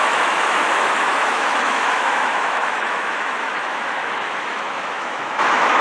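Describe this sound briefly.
Noise of busy street traffic, a steady wash of passing vehicles, noisy.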